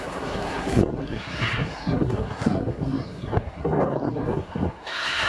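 Blue-and-yellow macaws squawking, with a harsh screech of about a second near the end, over the chatter of a crowd.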